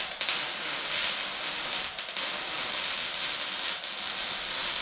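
Electric welding arc burning in joints on a steel roll cage, a steady hiss with a faint fine crackle.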